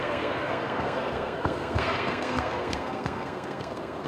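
Children's tennis balls bouncing on a sports hall floor: a handful of short thumps from about one and a half seconds in, over a background of voices.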